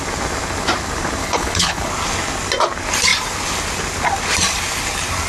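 A spoon stirring pork in a cooking pot, clicking and scraping against the pot a handful of times, over a steady sizzle of the meat cooking.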